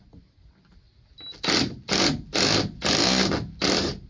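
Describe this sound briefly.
Cordless DeWalt drill/driver tightening a bolt, its motor running in short bursts.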